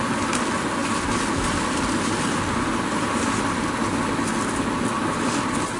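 Bubble wrap and a plastic bag crinkling and rustling as they are pulled off a boxed optical drive by gloved hands, with faint scattered crackles. Under it is a steady background hum.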